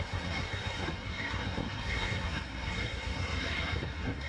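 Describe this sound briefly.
Amtrak GE P42DC Genesis diesel locomotive passing close by, its engine running with a deep rumble and a steady whine.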